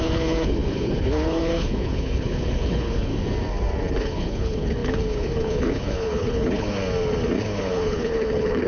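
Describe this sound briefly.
1992 Honda CR125's single-cylinder two-stroke engine revving while the dirt bike is ridden.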